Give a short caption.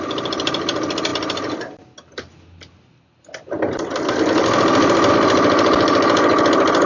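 Electric sewing machine stitching at a fast, even rate with a steady whir.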